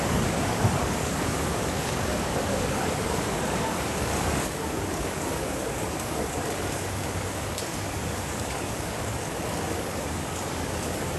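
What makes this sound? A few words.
rain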